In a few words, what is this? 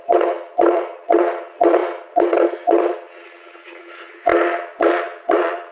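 hammer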